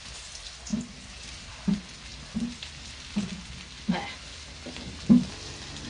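Potato chips for French fries frying in oil with a steady faint sizzle, stirred with short knocks about once a second.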